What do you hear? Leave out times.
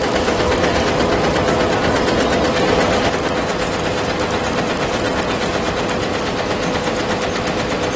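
Tajima multi-head embroidery machine stitching at speed.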